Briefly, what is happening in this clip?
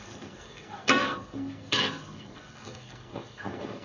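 Mussels and petai stir-fry sizzling in a wok with a steady hiss.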